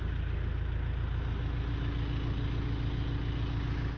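John Deere 455G crawler loader's diesel engine running steadily, with a steady whine joining in about one and a half seconds in. The sound cuts off suddenly near the end.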